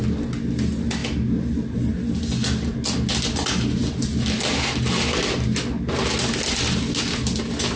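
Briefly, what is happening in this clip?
Crinkling and rustling of the protective wrapping sheet as it is peeled off a new MacBook Pro, a run of short crackles and clicks.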